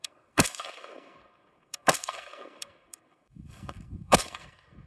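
Three rifle shots from an AR-style rifle, about a second and a half apart, each sharp crack trailing off in a short echo.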